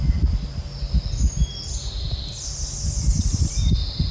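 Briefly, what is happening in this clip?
Gusty foehn wind buffeting the microphone in irregular low gusts.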